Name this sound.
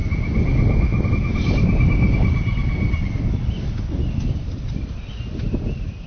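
wind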